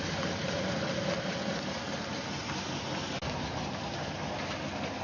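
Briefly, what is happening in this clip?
Belt-driven commercial flour mills (atta chakki grinders) running steadily while grinding grain fed from the hoppers.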